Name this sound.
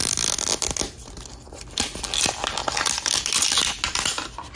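plastic packaging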